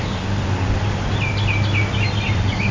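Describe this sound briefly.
Backyard ambience: birds chirping in short runs over a steady low hum.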